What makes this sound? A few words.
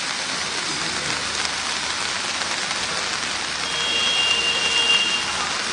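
firework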